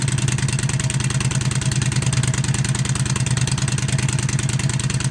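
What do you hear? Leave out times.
Yamaha V Star 950's air-cooled V-twin idling steadily through its exhaust.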